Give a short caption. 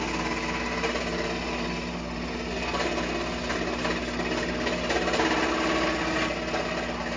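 Wen scroll saw running and cutting wood, its reciprocating blade making a steady, fast mechanical chatter.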